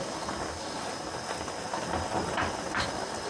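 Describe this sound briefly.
Noodles boiling in broth in a saucepan, a steady faint bubbling, while wooden chopsticks stir them and tap against the pot.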